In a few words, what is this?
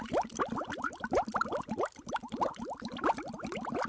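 noise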